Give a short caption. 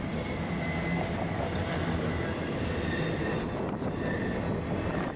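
Union Pacific freight train of gondola cars rolling past with a steady rumble.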